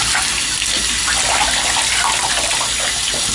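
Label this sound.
water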